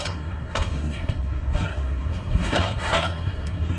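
Light metallic clicks and taps from small boat-trailer hardware being handled at the tongue, a handful of separate clinks over a low steady rumble.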